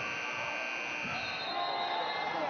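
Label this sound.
scoreboard buzzer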